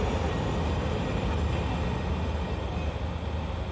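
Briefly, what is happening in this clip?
A train with coaches rolling slowly past.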